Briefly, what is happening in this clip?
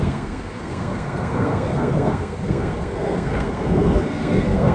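Distant jet engines of a climbing Virgin Australia Boeing 737.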